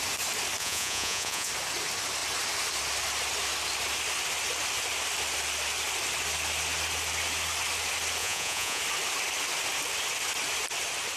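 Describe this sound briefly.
Creek water flowing steadily over a riffle, an even rushing hiss.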